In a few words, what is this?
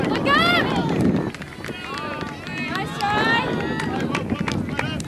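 shouting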